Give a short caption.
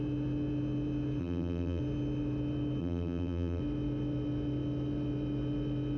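Loud, steady engine drone with a strong low hum that holds the same pitch throughout.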